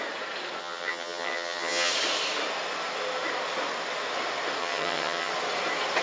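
KiHa 100 series diesel railcar drawing near with its engine running, growing louder toward the end. A short burst of hissing air about two seconds in.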